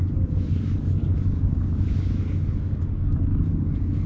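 A steady low rumble, with a soft hiss rising and fading a couple of times.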